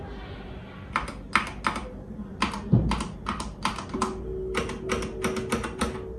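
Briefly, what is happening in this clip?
Typing on a Melgeek Mojo 60 mechanical keyboard with Gateron brown switches.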